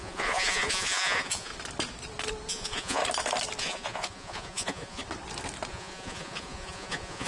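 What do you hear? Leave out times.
Folding camp chair and folding camp table being set up: the metal frame poles clatter and clink into place, with fabric rustling, as a string of separate knocks and rattles.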